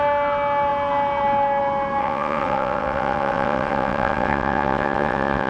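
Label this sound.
siren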